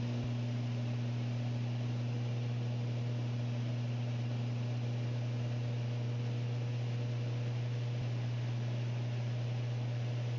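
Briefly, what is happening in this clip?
Steady drone of a Beechcraft Baron B55's twin piston engines and propellers in cruise, heard inside the cabin: an even low hum with a few fainter, higher steady tones above it.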